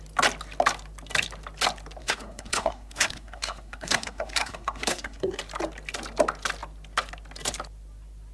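Flat wooden paddle beating runny batter in a large ceramic bowl: a quick, irregular run of wet slaps and knocks, about three a second, that stops about seven and a half seconds in.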